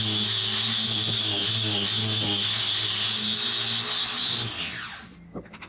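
Small electric disc sander running steadily while sanding down the wooden frame's curved edge. It is switched off about four and a half seconds in and winds down with a falling whine.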